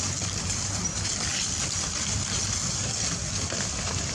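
Dry leaf litter rustling and crackling in many small irregular ticks as monkeys move and handle things among the fallen leaves, over a steady low hum.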